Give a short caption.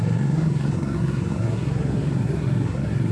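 Toro TimeCutter zero-turn mower's 22.5 hp Toro engine running steadily as the mower drives across the lawn.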